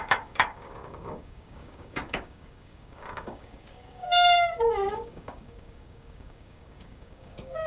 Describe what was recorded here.
Second of my three favourite doors. Creaky hinges of a large metal door recorded with two AKG C 411 contact microphones placed on different parts of the door near the hinges Creaky hinges of a large metal door recorded with two AKG C 411 contact microphones placed on different parts of the door near the hinges and a Sound Devices 702 Field recorder